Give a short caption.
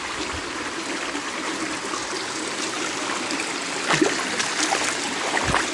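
Shallow river running over rocks with a steady rushing trickle, over which come scattered knocks and rustles of footsteps on stones and dry leaves.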